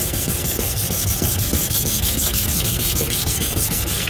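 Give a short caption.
Sandpaper being worked over a plastic headlight lens: steady scratchy sanding.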